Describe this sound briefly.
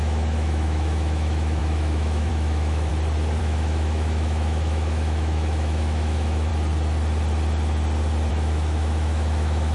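Steady, loud, low engine drone with several constant tones, unchanging throughout.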